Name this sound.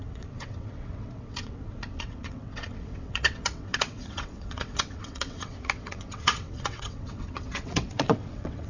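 computer mouse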